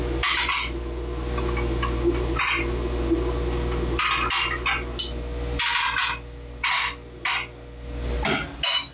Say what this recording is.
Soundscapes > Indoors
Sounds of a dish-pit in the kitchen of a fine dining establishment somewhere in Tulsa, OK.
kitchen, voices